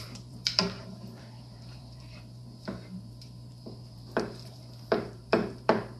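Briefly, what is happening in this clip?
Wooden spoon stirring a thick cream sauce in a metal pot, knocking lightly against the pot's sides in a run of taps.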